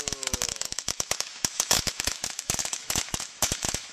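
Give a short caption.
A ground firework going off on pavement.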